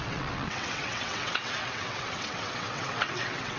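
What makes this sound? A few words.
frying egg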